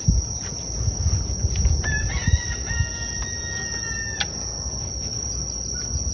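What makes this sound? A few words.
rooster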